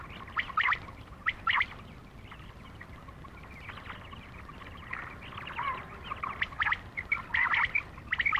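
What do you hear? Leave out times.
Common quail calling in long runs of rapid, harsh, rasping notes, broken by short pauses. This is a quail call used to attract male quail.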